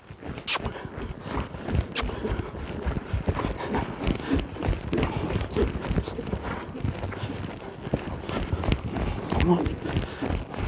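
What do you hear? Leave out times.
Hoofbeats of a horse loping on sand footing: a continuous run of dull thuds in a steady gait rhythm.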